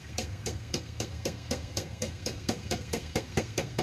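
Rapid, regular clicking, about five sharp ticks a second, over a steady low rumble.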